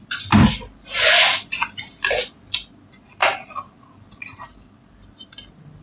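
Scattered handling noises in a kitchen: a low thump about half a second in, a brief rustle, then a few sharp clicks and light knocks, fading to near quiet in the last two seconds.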